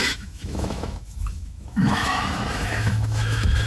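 A man breathing as he bends over to put on his trainers: a few short breaths, then a steadier quiet breathy sound from about halfway.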